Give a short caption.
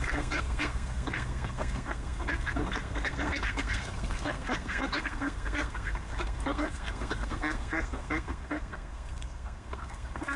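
A flock of ducks quacking, many short calls overlapping, over a steady low hum.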